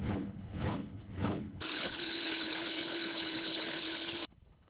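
Rhythmic thumping, about two a second, then a loud, steady machine noise: a rushing hiss with a steady hum. It starts abruptly about two seconds in and cuts off suddenly shortly before the end.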